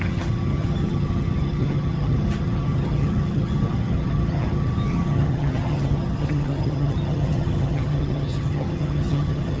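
A steady low rumble of outdoor background noise, with faint steady hum tones above it.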